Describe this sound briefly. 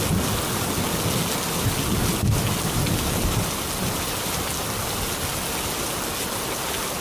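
Heavy, steady rain with thunder.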